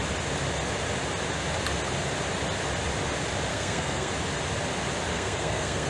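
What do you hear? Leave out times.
Steady rushing noise in an Airbus A320ceo cockpit while the jet taxis, with a faint low hum under it and no change in level.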